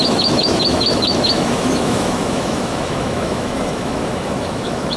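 Steady rush of sea surf and wind. Over it a small bird gives a quick series of high, falling chirps, about four a second, for the first second and a half, then a few more near the end.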